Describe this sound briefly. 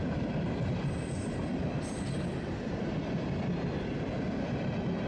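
Steel-wheeled coal hopper cars of a freight train rolling past close by: a steady loud rumble with the clickety-clack of wheels over the rail joints. Steady high-pitched wheel squeal rides over it.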